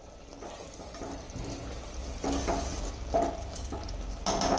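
A spatula stirring wet cooked moong dal and spinach in a metal pressure cooker: soft, scattered squelches, then a louder cluster of scrapes and clicks against the pot near the end.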